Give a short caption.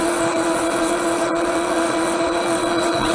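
A boat's engines running steadily at cruising speed: a constant drone with several steady tones over a wash of rushing water noise.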